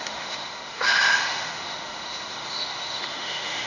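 A short, sharp breath out about a second in, from the effort of forcing half-inch poly drip mainline tubing onto a plastic elbow fitting, with a few light plastic clicks from the fitting just before it. A steady high insect drone runs underneath.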